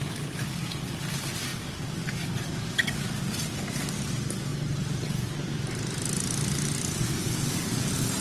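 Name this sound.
macaque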